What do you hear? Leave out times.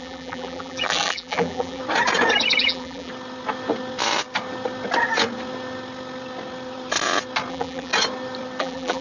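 Short pieces of square steel bar, a metal speed square and welding magnets being set down, slid and knocked together on a steel welding table: irregular clinks and clanks of steel on steel over a steady low hum.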